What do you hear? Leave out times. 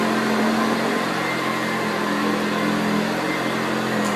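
1979 Hoover U4082 commercial upright vacuum cleaner running on carpet, a steady motor hum whose pitch shifts slightly as it is pushed back and forth.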